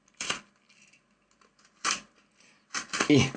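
A small printed card box being handled on a table: two short rustling scrapes about a second and a half apart. A brief spoken 'eh' follows near the end.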